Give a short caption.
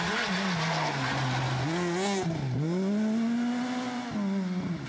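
Rally cars at full stage speed, engines revving high and dropping again and again as they shift gears and brake for corners.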